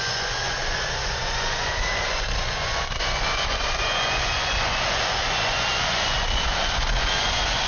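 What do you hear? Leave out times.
Rolls-Royce Spey turbofan engines of a Hawker Siddeley Nimrod running on the ground: a loud jet whine of several tones over a deep rumble.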